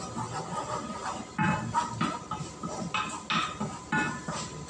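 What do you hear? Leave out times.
A spoon scraping and tapping in a small stainless steel saucepan as garlic is stirred in oil. The clicks come irregularly.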